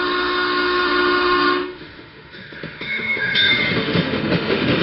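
Locomotive air horn sounding a held multi-note chord, cut off suddenly about one and a half seconds in. Then comes the noise of rail cars rolling by, with clicking over the rails and brief high squeals.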